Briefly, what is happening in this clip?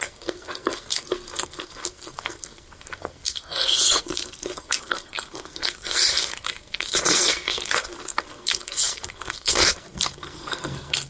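A person chewing and biting into chicken leg meat and rice.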